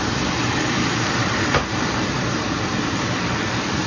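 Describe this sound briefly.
Egg batter and onions frying in hot oil in a pan, a steady crackling sizzle.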